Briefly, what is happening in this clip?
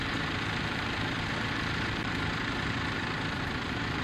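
Diesel farm tractor engines running steadily.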